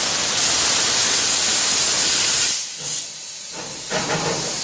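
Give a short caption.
Steam locomotives of the Lancashire and Yorkshire Railway. First a loud, steady hiss of steam from the cylinder drain cocks.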